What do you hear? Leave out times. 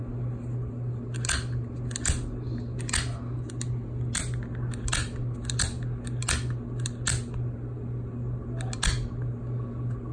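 Benchmade Mini-Infidel out-the-front automatic knife firing its blade out and snapping it back in again and again.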